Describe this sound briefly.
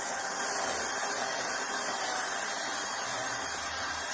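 Chainsaw running at full speed as it cuts into a tree trunk.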